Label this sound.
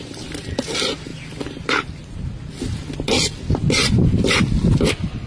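spatula and wok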